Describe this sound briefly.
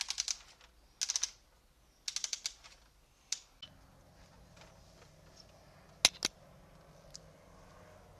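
The plastic ratchet mechanism of a Bruder Liebherr toy crane being worked by hand, making about ten quick runs of rapid clicks.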